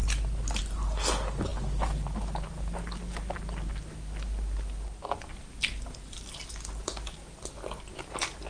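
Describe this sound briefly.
Close-miked mouth sounds of a person eating mutton curry and rice: chewing, with wet smacks and frequent irregular clicks as she bites into a piece of mutton. A steady low rumble runs underneath.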